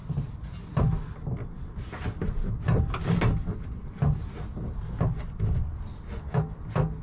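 Perforated sheet-metal window screen cover knocking and clicking against the van's window frame as it is pressed into place and lined up with the screw holes. There are about eight sharp knocks at uneven intervals, the loudest a pair about two and a half seconds in.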